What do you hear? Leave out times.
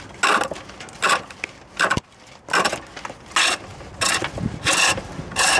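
Roughing gouge cutting a partially seasoned ash blank on a treadle-driven pole lathe.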